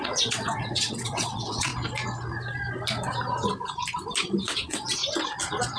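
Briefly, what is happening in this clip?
Close-up eating sounds: a quick, irregular run of small clicks and smacks from chewing soft papaya, with a spoon tapping and scraping in a ceramic bowl.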